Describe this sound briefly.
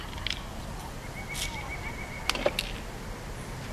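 Roadside outdoor ambience: a steady low rumble with scattered light clicks and knocks.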